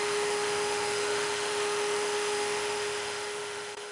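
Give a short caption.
High-Z S-1000 CNC router's spindle running at about 25,000 rpm while a 0.7 mm engraving bit cuts lettering into a wooden sign: a steady high whine over an even hiss.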